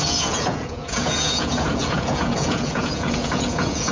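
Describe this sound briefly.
Develon 225 X2 concept crawler excavator at work: its engine and hydraulics run steadily under load while the tilt-rotator bucket digs and swings. Gravel scrapes and rattles in the bucket throughout, with occasional clanks.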